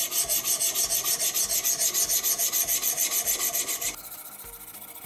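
Coarse 100/80-grit diamond stone on a guided knife sharpener rasping in rapid back-and-forth strokes along the edge of a very hard (69 HRC) CPM Rex121 steel blade, roughing out the bevel. About four seconds in, the scraping drops much quieter.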